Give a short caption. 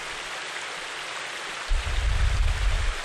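Steady rushing of flowing stream water.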